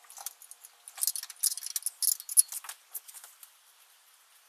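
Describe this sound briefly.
Scattered metallic clinks, taps and rattles of a racing expansion-chamber exhaust and tools being handled as the exhaust is offered up to a moped and tied in place with cable ties.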